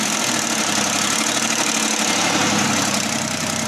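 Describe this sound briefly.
Detroit Diesel 12V71, a two-stroke V12 diesel, running just after a cold start. Its speed rises and falls several times.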